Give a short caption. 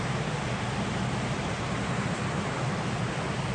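Steady rushing noise, like running water, with a low hum underneath.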